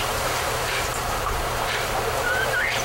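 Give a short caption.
Small birds chirping faintly, a string of short calls that glide up and down.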